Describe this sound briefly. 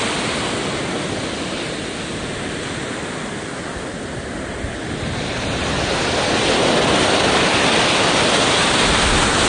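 Atlantic surf breaking and washing up a sandy beach, a steady rush of water that swells and ebbs with each wave.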